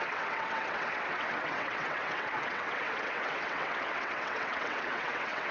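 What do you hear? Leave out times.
Audience applauding steadily.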